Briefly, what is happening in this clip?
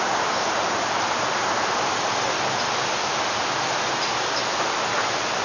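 Steady outdoor ambience of tree leaves rustling in a light breeze, with a continuous high-pitched insect trill.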